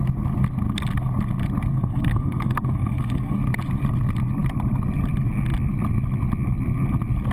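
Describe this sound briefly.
Riding noise from a camera mounted on a mountain bike descending a dirt forest trail: steady wind rumble on the microphone, with many quick clicks and rattles from the bike jolting over rough ground.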